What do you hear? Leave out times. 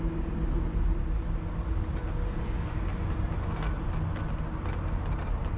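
Steady low rumble of city traffic.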